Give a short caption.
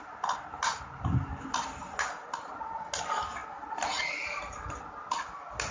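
Cubes of raw mango tipped from a ceramic plate into a stainless steel mixer-grinder jar, landing in an irregular run of clicks and taps against the steel and the plate.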